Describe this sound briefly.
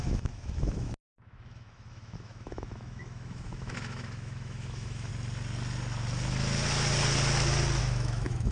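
Honda ATV engine running close by. After a brief cut.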